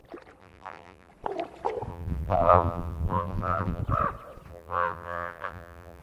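Common ravens calling in a quick series of short croaks and caws, starting about one and a half seconds in, with a low rumble under the first calls.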